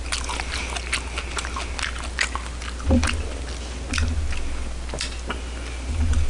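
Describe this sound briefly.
A man chewing barbecued pork close to a desk microphone, with many short, sharp clicks and smacks throughout.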